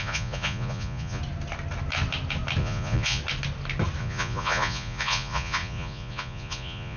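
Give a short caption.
Hands working a thin black plastic plant pot and potting soil during repotting.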